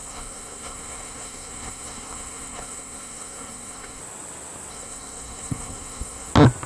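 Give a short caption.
Insects chirring in a steady, high-pitched drone over a quiet forest background.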